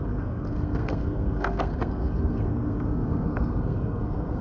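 Steady low outdoor rumble with a faint, even hum underneath, broken by a few light clicks, the loudest two close together a little under two seconds in.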